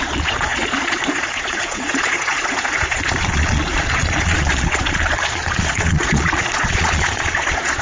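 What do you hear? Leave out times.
Shallow stream of water trickling and running over rocks and through grass, a steady watery rush.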